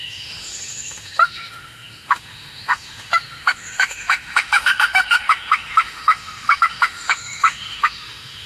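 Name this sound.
turkey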